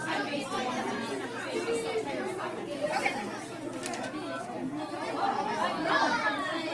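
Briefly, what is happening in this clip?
Many voices talking over one another: the steady chatter of a classroom full of children.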